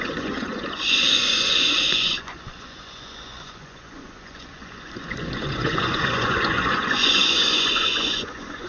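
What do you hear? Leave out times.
Scuba diver breathing through an open-circuit regulator underwater.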